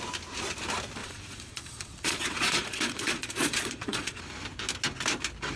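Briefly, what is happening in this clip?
Metal stovepipe and a perforated metal protector sleeve clinking, scraping and rattling as the sleeve is worked onto the pipe.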